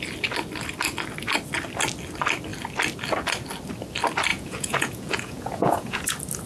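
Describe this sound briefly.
Close-miked eating of a flaky cronut filled with milk cream: bites and chewing with many small, sharp crackles and crunches as the crisp croissant layers break up in the mouth.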